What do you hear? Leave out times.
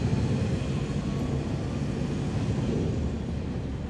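Caterpillar C13 ACERT diesel engine of a NABI 40-foot transit bus, heard from the rear seats inside the bus. It runs steadily and swells louder several times as the bus pulls and accelerates, with road and body noise under it.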